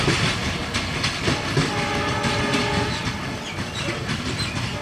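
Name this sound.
train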